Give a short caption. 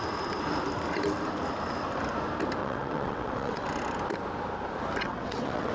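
Steady tyre and wind noise of a bicycle rolling along a city street, heard from a camera mounted on the bike. Scattered sharp clicks and knocks of the bike rattling over rough pavement come through.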